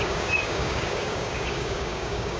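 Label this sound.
bird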